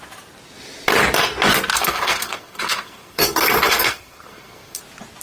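Loose small metal sewing machine parts clinking and rattling against each other and the steel drawer as they are handled, in two clusters of sharp clinks about two seconds apart, with a few faint ticks near the end.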